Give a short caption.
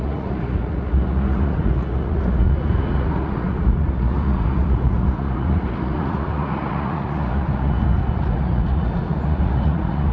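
Steady low drone of the Holland-class patrol vessel HNLMS Holland's diesel engines as the ship passes close by, with a low hum that grows stronger past the midpoint.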